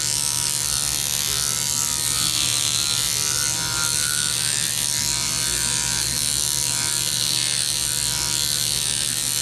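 Steady buzz of a MicroAire power-assisted liposuction handpiece, its cannula vibrating rapidly back and forth while fat is gently suctioned out.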